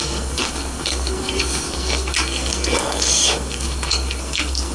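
Close-miked chewing of a mouthful of seafood fried rice, with scattered short, sharp wet mouth clicks.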